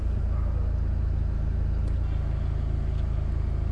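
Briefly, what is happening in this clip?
Car engine idling, a steady low hum with no change in pitch.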